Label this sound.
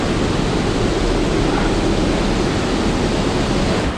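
wind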